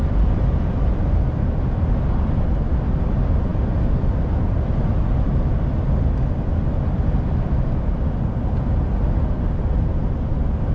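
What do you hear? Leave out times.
DAF truck driving steadily: a constant low engine and road rumble with no change in pace.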